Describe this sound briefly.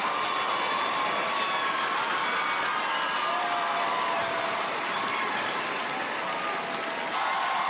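Studio audience applauding and cheering after the dance, with voices calling out over the clapping.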